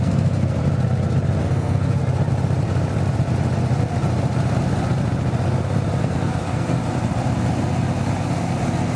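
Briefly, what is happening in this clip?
Garden pulling tractor's small engine running hard and steadily as it drags a weight sled down the track.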